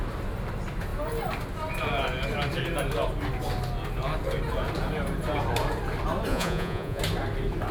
Sec., Roosevelt Rd., Da’an Dist. - Walking in the underpass
Walking in the underpass, Traffic Sound
Zoom H4n+ Soundman OKM II
Zhongzheng District, Taipei City, Taiwan, 28 June